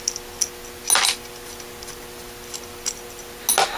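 Small metal screws and parts of a Holley 1904 carburetor being handled by hand during teardown: a few light clicks, then two sharper metal clinks, about a second in and near the end.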